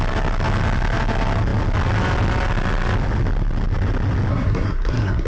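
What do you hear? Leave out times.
Spec Miata race car's four-cylinder engine running, heard from inside the cockpit over heavy wind and road noise, its pitch slowly falling.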